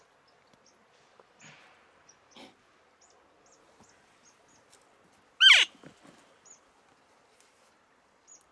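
A cow-elk mew from a Primos Hoochie Mama squeeze-type elk call, about five and a half seconds in: one loud, short call sliding steeply down in pitch. It sounds over the soft rush of the river and scattered faint high chirps.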